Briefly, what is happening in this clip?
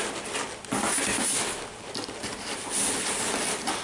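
A cardboard shipping box being opened by hand.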